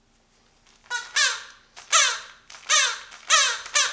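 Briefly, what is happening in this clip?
Squeaker in a purple plush bird toy, squeezed over and over as the dog mouths it. Each short squeak falls in pitch.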